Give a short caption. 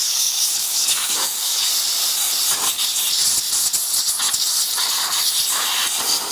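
Compressed-air blow gun hissing in long blasts, blowing dirt off the area around a hedge trimmer's carburettor.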